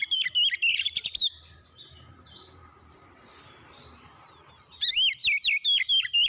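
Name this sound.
magpie-robin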